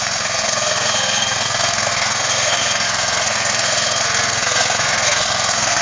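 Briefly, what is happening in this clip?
A small engine running steadily and growing gradually louder.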